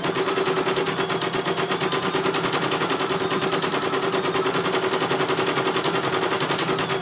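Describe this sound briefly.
CNY E900 computerized embroidery machine stitching a design: a rapid, even clatter of needle strokes over a steady motor hum.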